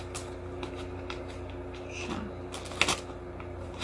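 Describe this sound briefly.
A cardboard product card with a fabric accessory attached being handled and rustled, with scattered sharp clicks and snaps.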